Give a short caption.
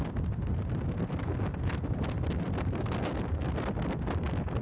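Wind buffeting the microphone of a camera on a Yamaha motorcycle at highway speed, over a steady low drone from the bike's engine and tyres.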